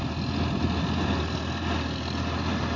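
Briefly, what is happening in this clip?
Sonalika DI-50 RX tractor's diesel engine running steadily as it pulls a rotary tiller through flooded paddy, with water and mud churning.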